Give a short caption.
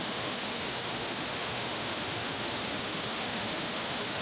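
Steady rush of a tiered waterfall pouring into its pool, loud and unbroken.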